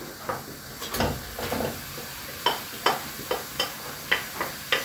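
A metal spoon or spatula clacking against a cast-iron kazan while stirring frying meat and onion: a series of light, sharp knocks, roughly two a second, starting about a second in.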